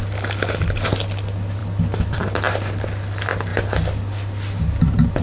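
Cardboard box being pierced open by hand: faint, scattered crunching and scraping of cardboard, over a steady low electrical hum.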